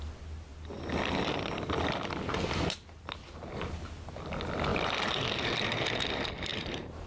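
Wooden toy train pushed by hand along wooden track, its wheels rattling and clicking as it rolls. It goes by in two passes with a sharp click between them.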